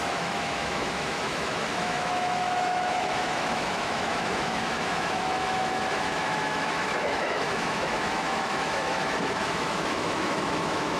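Running noise inside a Kintetsu 1230 series commuter car moving at speed: a steady rumble of wheels on rail with a faint whine, and a brief clatter about seven and a half seconds in.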